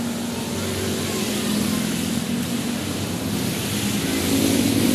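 Road traffic going by close: the engines and tyres of a passing car and motorcycles make a steady drone. It cuts out for an instant near the end.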